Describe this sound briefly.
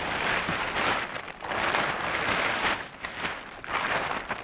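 A plastic tarp crinkling and rustling as it is pulled out and shaken open.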